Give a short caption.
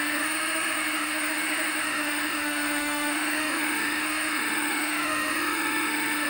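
FPV quadcopter's brushless motors whining.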